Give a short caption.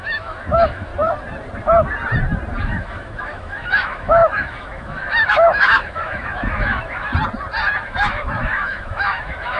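A large flock of snow geese calling: a dense chorus of many overlapping short, high honks that never lets up.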